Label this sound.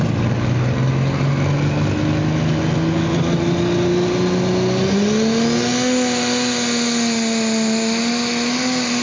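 tractor engine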